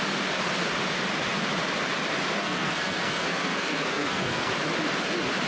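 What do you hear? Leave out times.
Steady rushing of a waterfall: an even, unbroken wash of falling water.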